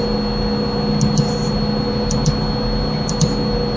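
Computer mouse clicking: a pair of short clicks about once a second, five times, as faces of a 3D model are selected. A faint steady hum runs underneath.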